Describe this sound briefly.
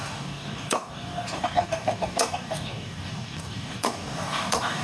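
Cleaver chopping through crispy fried pork belly onto a wooden cutting board.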